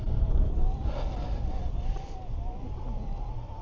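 Wind buffeting the microphone as a steady low rumble, with a faint thin whine that wavers slightly in pitch underneath.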